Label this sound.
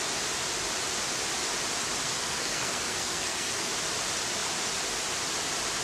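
river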